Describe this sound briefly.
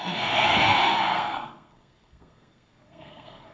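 A woman breathing audibly through a slow yoga flow.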